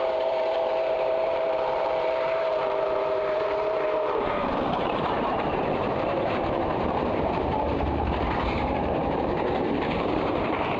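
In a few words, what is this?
steam whistle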